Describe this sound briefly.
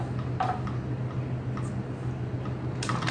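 Tail comb backcombing a section of a mannequin's hair.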